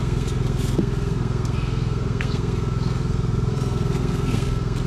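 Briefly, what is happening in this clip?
A vehicle engine running at a steady, unchanging pitch, as when cruising at an even speed, with a few faint clicks and rattles over it.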